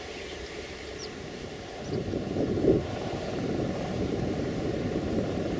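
A low engine rumble from a distant vehicle swells up about two seconds in, with a brief louder surge, then holds steady; faint bird chirps before it.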